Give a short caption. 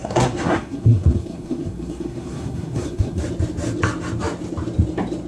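Kitchen work on a bamboo cutting board.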